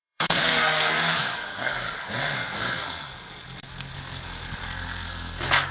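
A car engine revving, its pitch rising and falling several times, cutting in after a brief silence at the start.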